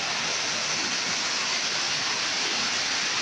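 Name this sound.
rain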